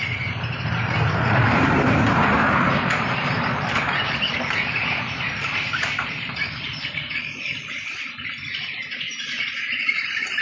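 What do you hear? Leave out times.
Scattered plastic clicks and knocks from a stripped Epson L120 printer mechanism being handled and fitted back together by hand.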